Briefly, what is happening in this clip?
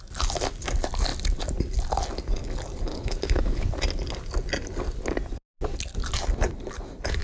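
Close-miked mukbang eating sounds: loud, repeated crunching bites and wet chewing of crispy fried fast food.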